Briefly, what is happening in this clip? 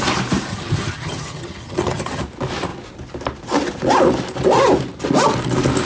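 Zippers on an Under Armour Undeniable 5.0 duffel bag being pulled open and shut, over and over in short, irregular runs.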